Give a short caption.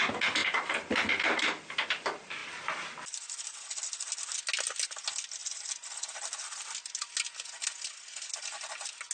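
Small, thick paint roller rolling wet paint across a plaster ceiling: a sticky crackle of many fine ticks and hiss.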